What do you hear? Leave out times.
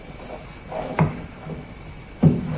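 Wooden spoon stirring soup in a stainless steel pot.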